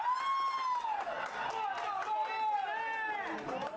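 Excited shouting voices with long, drawn-out calls that rise and fall in pitch, pitched high and overlapping.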